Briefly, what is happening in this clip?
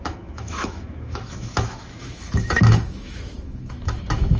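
A spoon scraping and knocking against a stainless steel mixing bowl and a metal baking tray as thick semolina dough is scooped out and dropped in. The clinks come at irregular moments.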